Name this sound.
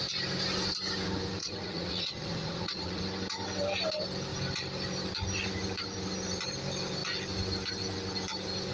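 cutting torch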